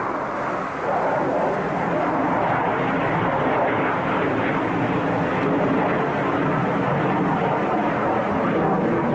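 Military jet passing overhead: a steady, loud jet roar.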